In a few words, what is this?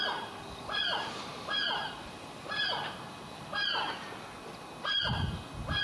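gull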